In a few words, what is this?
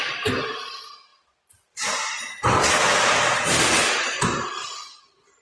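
basketball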